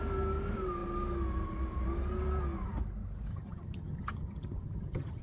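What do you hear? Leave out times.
Centurion FI25 wake boat's inboard engine idling with a low rumble as the hull comes alongside the dock.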